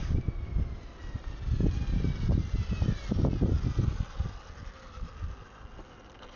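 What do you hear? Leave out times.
Radio-controlled buggy's motor whining, its pitch rising and falling as it speeds and slows on asphalt.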